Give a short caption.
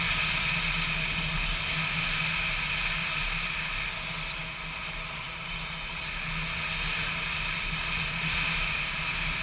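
Motorcycle engine running steadily at road speed, with wind and road noise, picked up by a GoPro mounted on the bike.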